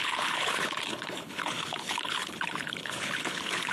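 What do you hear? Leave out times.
Wet gritty clay being squeezed and crumbled by hand in a bucket of muddy water: splashing and sloshing with gritty crumbling.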